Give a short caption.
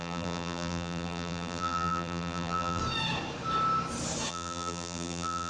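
SDLG LG938L wheel loader's diesel engine running under load as it lifts and tips a bucket of sand into a hopper.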